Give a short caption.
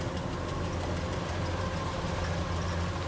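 Kubota DC-105X combine harvester working a rice crop: its diesel engine and threshing machinery run as a steady low drone, with faint steady whining tones above it.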